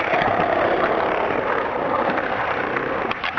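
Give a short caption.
Skateboard wheels rolling on smooth concrete.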